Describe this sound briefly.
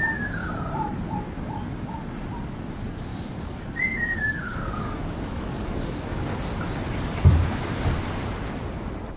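Ruddy kingfisher calling.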